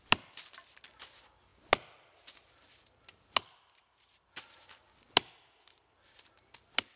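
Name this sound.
axe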